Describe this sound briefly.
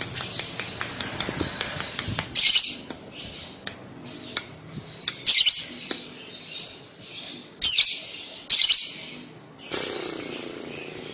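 Lovebirds calling.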